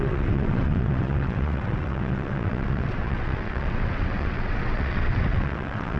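Heavy rain and gusting wind on a parked car, heard from inside the cabin: a steady rushing noise with a low wind rumble underneath.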